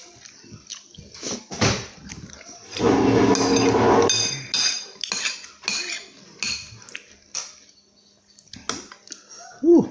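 Metal spoon clinking and scraping against a ceramic rice bowl during a meal, in a run of sharp clicks. About two and a half seconds in, a louder rasping stretch lasts about a second and a half, and a brief rising-and-falling squeak comes near the end.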